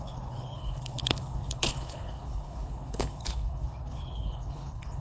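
Fishing handling noises: a few scattered sharp clicks and rustles as a small bass is landed, over a steady high insect drone.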